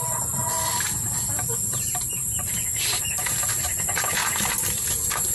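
A faint animal call lasting about a second, followed by scattered short clicks and knocks over a steady low rumble.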